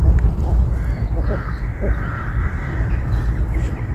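A crow cawing, a harsh call about a second in that carries on for nearly two seconds, over a steady low rumble.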